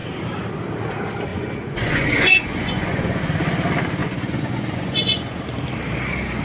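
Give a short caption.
Road traffic on a bridge: motorcycle and car engines running past with a steady low rumble.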